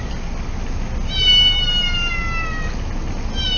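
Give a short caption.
A kitten meowing over and over, calling out for a companion.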